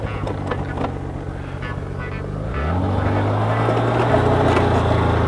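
Snowmobile engine running at low speed, then revving up about three seconds in and holding steady at a higher, louder pitch.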